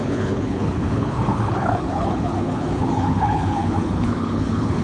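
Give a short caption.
Several figure-8 race cars' engines running together around the track, pitch rising and falling as the cars rev and pass.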